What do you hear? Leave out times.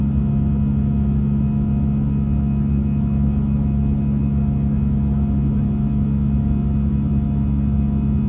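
Steady cabin drone of a jet airliner in cruise: turbofan engine and airflow noise heard from a window seat, a constant low rumble with a deep unchanging hum.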